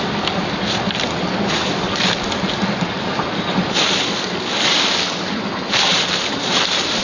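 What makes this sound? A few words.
broom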